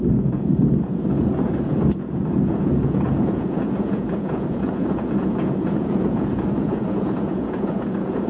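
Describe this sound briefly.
Heavy rain pouring in a windy storm: a dense, steady hiss over a low rumble.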